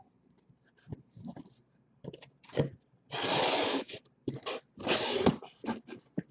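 Cardboard shipping case being handled and opened: short knocks and clicks, with two longer bursts of cardboard scraping and rustling about three and a half and five seconds in.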